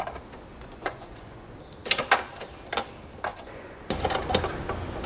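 Scattered light metallic clicks and clinks of a 1969 Honda Sports Cub 50's drive chain being worked off its sprocket by hand.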